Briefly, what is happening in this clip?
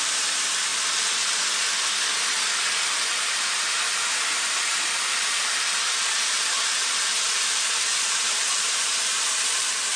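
Snowmaking lances hissing steadily as they spray water and compressed air to make snow.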